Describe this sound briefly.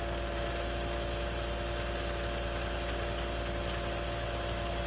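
Compact excavator's diesel engine running steadily as its grapple lifts and swings a board.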